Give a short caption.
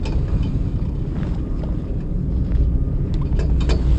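Fishing boat's engine running with a steady low rumble, with wind on the microphone and a few light clicks of handling gear.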